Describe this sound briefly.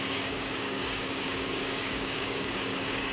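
Grated carrot frying in ghee, a steady sizzling hiss, with a faint steady low hum underneath.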